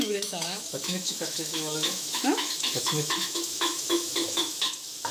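Chopped onions and whole spices frying in hot oil in a non-stick kadai, a steady sizzle with frequent crackles as they are stirred.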